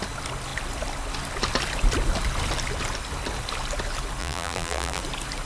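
Small waves lapping and splashing, with many light irregular splashes over a steady low hum.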